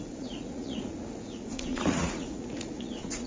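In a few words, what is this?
rooster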